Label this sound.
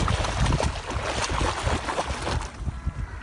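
wind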